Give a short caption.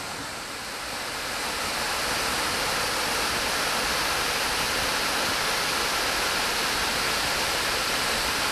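Crabtree Falls' cascades rushing steadily over rock, the creek running high after heavy rain.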